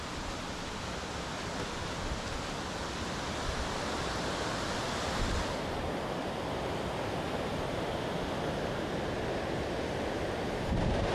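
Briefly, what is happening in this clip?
Steady rush of a mountain stream or waterfall, slowly growing louder.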